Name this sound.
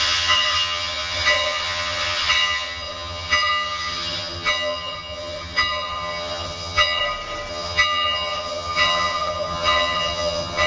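steam locomotive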